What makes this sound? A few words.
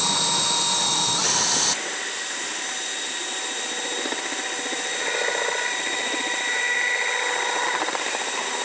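drill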